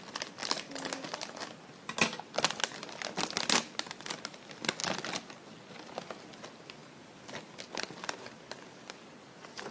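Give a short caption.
Plastic snack bag of Tohato Caramel Corn crinkling and rustling as it is cut with scissors and pulled open.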